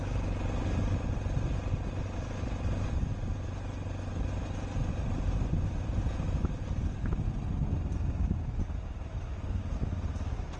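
Motorcycle engine running steadily at low speed through town, with wind rumbling on the microphone.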